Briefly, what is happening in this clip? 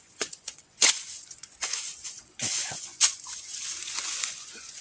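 Dry bamboo leaves and twigs rustling and crackling as hands work through a bamboo clump, with about half a dozen sharp snaps or knocks.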